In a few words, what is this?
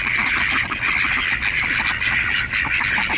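duck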